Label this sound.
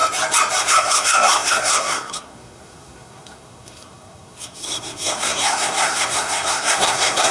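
hacksaw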